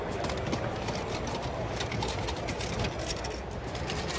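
A hand rummaging through a box of used toy train cars and bubble wrap: many short plastic and metal clicks and clinks, with crinkling wrap and bags. Under it is a steady low background rumble.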